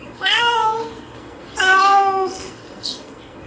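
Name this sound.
kitten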